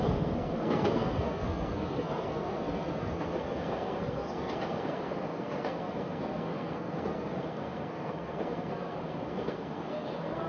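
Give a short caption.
JR Kyushu 883 series electric train pulling away: its motor whine climbs in pitch in several tones as it accelerates, over wheel and rail rumble.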